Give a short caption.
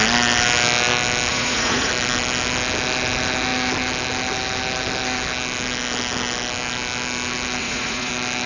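Wind rush and engine noise on board a 75%-scale RC Piper Cub as it lands.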